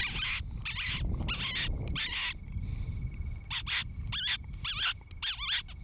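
Hand-squeak predator call: lips squeaking against the back of the hand, imitating a distressed rodent to draw in predators. It gives about eight short, high, wavering squeaks in two runs of four, with a pause of about a second between the runs.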